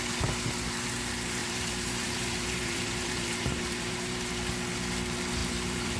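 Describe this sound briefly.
Chicken tenders and onions sizzling in a frying pan, over a steady machine hum, with a few light taps of a silicone spatula against the pan.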